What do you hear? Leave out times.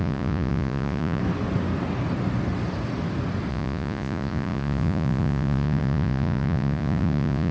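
Airbus A320-216's CFM56 jet engines climbing out after takeoff, heard at a distance as a low, steady rumble.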